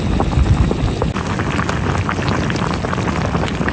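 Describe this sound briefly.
A pot of rica-rica stew bubbling at a boil while the meat braises: a steady hiss with many small pops.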